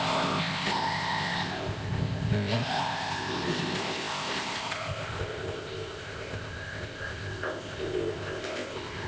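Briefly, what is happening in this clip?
JCB 3CX backhoe loader's diesel engine running while the loader arm and bucket are worked hydraulically.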